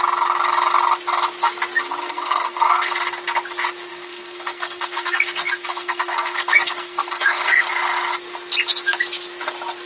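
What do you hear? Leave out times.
Sandpaper rubbed by hand over the wooden handle of an old Disston back saw, in spells of back-and-forth scratching strokes with pauses between.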